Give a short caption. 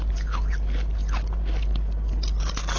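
Carbonated ice, a brittle disc dipped in matcha powder, being bitten and chewed close to a clip-on microphone. It gives a dense run of irregular crunches and crackles throughout.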